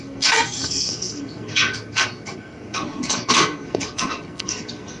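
Irregular sharp clacks and knocks from a manual rotary T-shirt screen-printing press as its metal screen frames are pushed down and lifted. The loudest clack comes about two-thirds of the way in.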